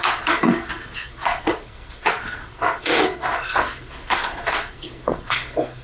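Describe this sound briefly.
Computer cables and plastic desk accessories being handled and set down on a desk: a string of irregular clicks, knocks and rustles.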